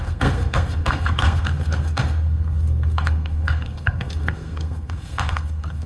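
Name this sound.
dough pressing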